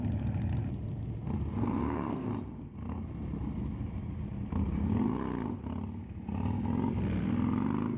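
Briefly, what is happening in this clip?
Motorcycle engine revving up and down again and again under throttle.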